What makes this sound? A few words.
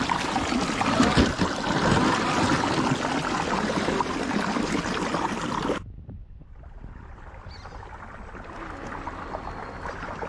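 river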